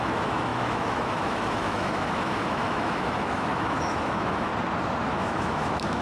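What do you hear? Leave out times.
Steady traffic noise from cars on a highway, tyres and engines blending into a constant hiss.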